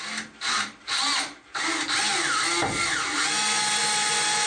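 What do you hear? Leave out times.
Cordless drill started in a few short trigger bursts.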